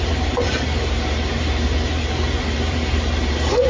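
Steady low hum of fans running in a small room, with one brief light knock about half a second in.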